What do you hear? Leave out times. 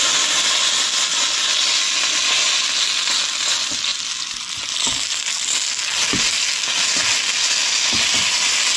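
Smoked dove breasts searing in hot olive oil in a nonstick frying pan: a steady sizzle.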